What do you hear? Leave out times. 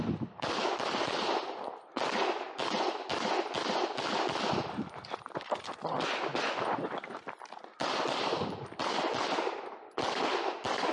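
Semi-automatic pistol firing loud strings of shots, mostly in quick pairs, with short pauses between the strings: a timed IPSC practical-shooting course of fire.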